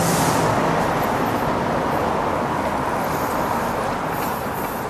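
A steady low hum and hiss that slowly fades, with faint sounds of a knife slicing through a slab of smoked bacon on a wooden cutting board.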